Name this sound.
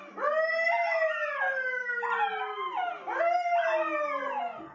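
dog howl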